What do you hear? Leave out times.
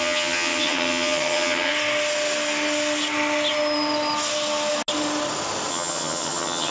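Two spindles of a CNC wood router running, a steady whine with the rasp of the bits engraving an MDF panel.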